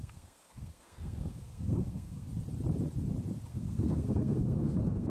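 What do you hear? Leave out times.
Footsteps of hikers through tussock grass under a heavy low rumble on the microphone.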